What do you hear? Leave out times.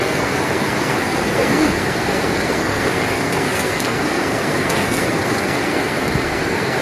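Steady rush of flowing river water.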